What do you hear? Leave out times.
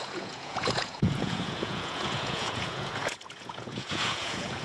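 Pooled rainwater over a leaf-blocked roadside drain splashing and sloshing as it is cleared, with irregular scrapes and knocks throughout.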